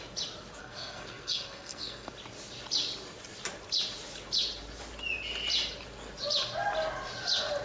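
Small birds chirping over and over, about two short high chirps a second, with a longer, lower call near the end.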